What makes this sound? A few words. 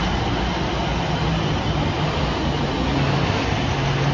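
myna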